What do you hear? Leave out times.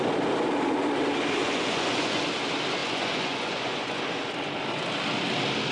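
Rotating brushes of a Christ Varius automatic car wash scrubbing the car's windows and body under running water, heard from inside the car: a loud, steady wash of noise.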